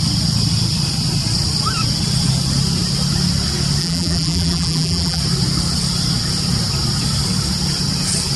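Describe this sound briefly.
Steady high-pitched drone of forest insects over a low rumble.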